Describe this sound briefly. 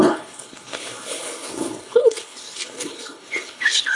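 Very young corgi puppies squeaking and whimpering.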